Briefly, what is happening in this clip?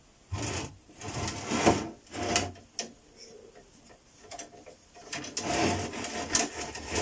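Handling noise: irregular knocks, clicks and scraping as a PTFE lid carrying metal electrode plates is lifted out of a plastic jar and turned over in the hand.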